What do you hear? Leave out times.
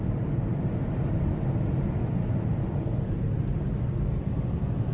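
Steady road noise inside a moving vehicle cruising on an open road: a low rumble of engine and tyres.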